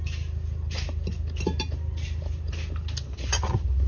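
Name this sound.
rooster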